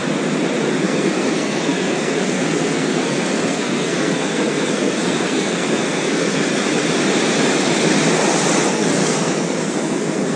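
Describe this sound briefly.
Ocean surf washing in steadily.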